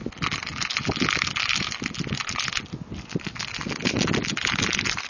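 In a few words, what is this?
kittens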